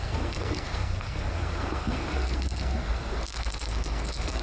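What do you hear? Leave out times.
Small water lapping and trickling against a fibreglass boat hull, over a steady low rumble, with scattered light clicks and knocks.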